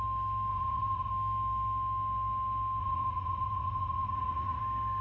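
NOAA Weather Radio warning alarm tone (1050 Hz) from a Midland weather radio's speaker: one steady, unbroken high tone, the signal that a new warning message is about to be read.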